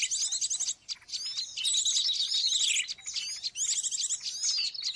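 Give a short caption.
Mixed calls of many small songbirds layered together as a bird-trapping lure recording.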